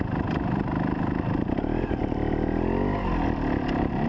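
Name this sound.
motorcycle engine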